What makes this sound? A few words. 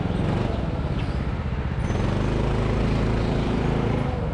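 go-kart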